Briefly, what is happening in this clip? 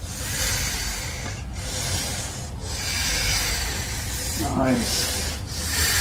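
Heavy breathing under strain during an arm-wrestling bout.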